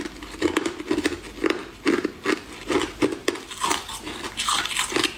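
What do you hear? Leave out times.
Hard clear ice cubes being bitten and chewed close to the microphone.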